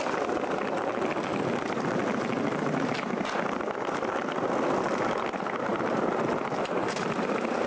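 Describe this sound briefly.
Skateboard wheels rolling on coarse pavement: a steady rumbling roar, with a few faint clicks from the board.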